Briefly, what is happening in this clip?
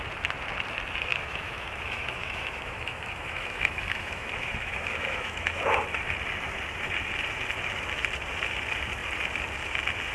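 Crackly handling noise and footsteps of someone walking along a dirt woodland trail with a handheld camera. A steady high hiss runs underneath.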